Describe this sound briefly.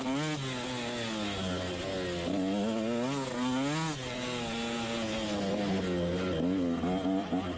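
Motocross dirt bike engine heard from on board, revving hard and easing off again and again as the rider works the throttle and gears.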